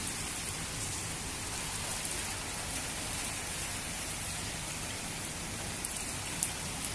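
Heavy rain falling steadily on a wet concrete terrace floor, an even hiss with a few faint drop ticks.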